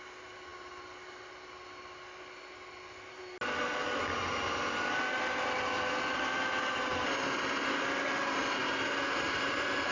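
Electric hand mixer running steadily, its beaters whipping a thick, half-frozen oat ice cream base; it becomes much louder about three and a half seconds in.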